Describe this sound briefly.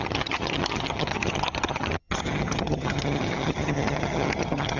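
Hurricane Bill's gale-force wind buffeting the microphone in a steady roar, over rough harbour water with waves washing against a rock breakwater.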